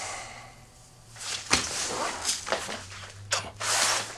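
A breathy exhale at the start, then rustling of clothing and creaks of a leather armchair as a man shifts and gets up, with a few sharp clicks and knocks in the middle and an exhale near the end.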